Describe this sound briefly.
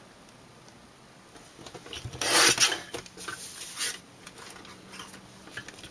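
Sliding-blade paper trimmer cutting a cardstock panel.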